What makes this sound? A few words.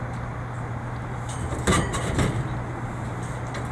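animal crate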